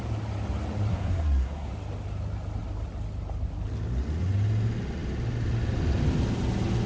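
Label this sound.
outboard motor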